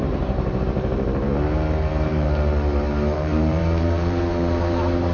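Motorbike engine running steadily under way, its pitch shifting slightly a couple of times.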